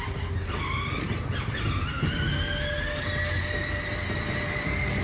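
Electric motor of a children's battery-powered ride-on motorcycle whining as it drives off: the whine dips about half a second in, then climbs steadily in pitch over several seconds as the toy picks up speed.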